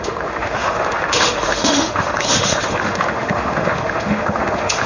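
Knol khol and potato curry boiling hard in an open kadai, a steady dense bubbling, with a few sharp clicks.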